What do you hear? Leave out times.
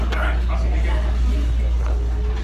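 Hushed, whispered speech over a steady low hum.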